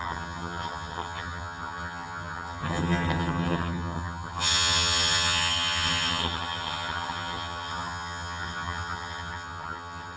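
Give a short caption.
A scuba diver's regulator breathing underwater: hissing inhalations alternating with bubbling exhalations, in a slow cycle of about four breaths.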